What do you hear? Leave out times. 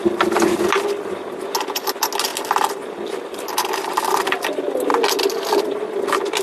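Handling noises of a swivel chair being unboxed and assembled: cardboard and plastic wrapping rustling and tearing, and metal parts clinking and knocking.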